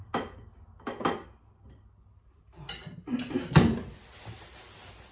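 Kitchen clatter of dishes and cutlery during sandwich making: two short knocks, then a quick run of clinks and knocks with the loudest hit about three and a half seconds in.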